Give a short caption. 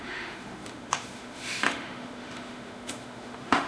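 A spoon stirring chunks of oily mango pickle in a plastic bucket: scattered clicks and knocks of the spoon against the bucket, with soft wet squishing.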